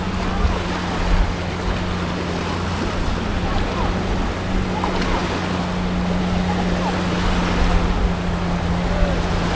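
Small waves breaking and washing up on a sandy shore, with wind rumbling on the microphone and a faint steady low hum underneath.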